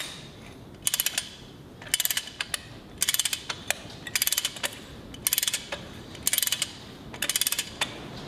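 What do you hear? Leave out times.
Long-handled ratchet wrench clicking as it runs the outer spindle nut onto a truck steer-axle spindle.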